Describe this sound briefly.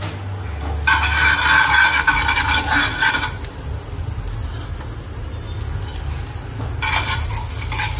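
A metal spoon stirring and scraping cumin seeds in hot oil in a steel frying pan. It comes in two spells.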